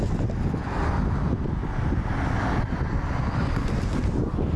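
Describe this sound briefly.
Standard railcar RM31 approaching on the track, its engine giving a steady low rumble.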